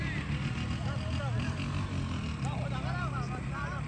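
Distant, indistinct voices over a steady low rumble.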